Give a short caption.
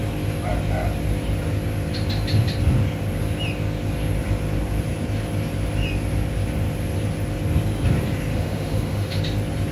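Outdoor background sound.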